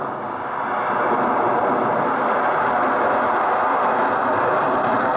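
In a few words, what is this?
jet fighter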